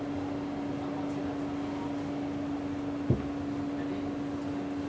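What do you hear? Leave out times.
SMRT C151A metro train running through a tunnel, heard from inside the car: a steady rumble with a constant hum.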